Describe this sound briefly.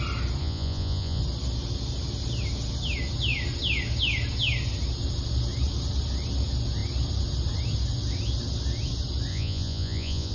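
Outdoor summer ambience: a bird calls in runs of short, quick falling notes, several in a row.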